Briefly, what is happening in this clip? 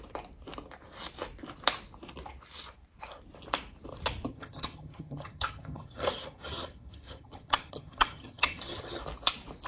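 Close-up eating sounds: wet chewing, lip smacks and mouth clicks from chicken and rice eaten by hand.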